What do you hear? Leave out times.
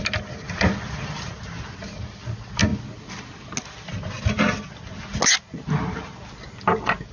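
Irregular small clicks and taps of hands and a small screwdriver working wires into the screw terminal block of an AED cabinet's alarm circuit board, inside its plastic housing.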